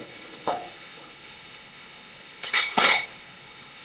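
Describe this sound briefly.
Metal spatula clinking and scraping against a wok while stirring simmering pork belly: a light clink.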